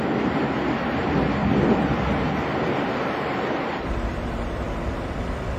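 Steady rushing noise of the X-36 subscale jet in flight, its small Williams turbofan and the airflow. About four seconds in it turns to a deeper rumble with a faint steady hum.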